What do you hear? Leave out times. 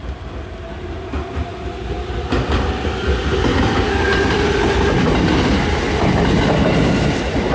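Echigo Tokimeki Railway ET127-series electric train accelerating away from the station and passing close by. First its motor whine rises in pitch.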